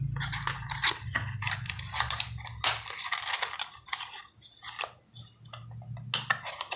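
Phone accessories being handled: a USB cable's clear plastic bag crinkling, and a plastic wall charger clicking and tapping against a cardboard box tray, in a string of short rustles and clicks with the sharpest click about two and a half seconds in.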